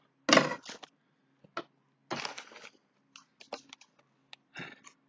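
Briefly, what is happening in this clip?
A parcel being cut and torn open with a knife.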